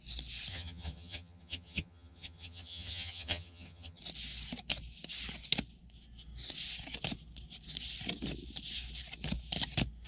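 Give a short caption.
Collegiate Collection trading cards being handled.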